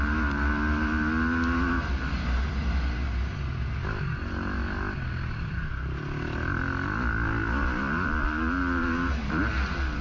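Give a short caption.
KTM 250 SX-F motocross bike's single-cylinder four-stroke engine revving hard, its pitch climbing through the gears and dropping off several times as the bike is ridden round the track, heard from a helmet-mounted camera.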